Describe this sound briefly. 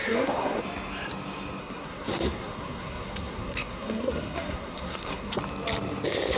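A person slurping and chewing a mouthful of noodles in broth.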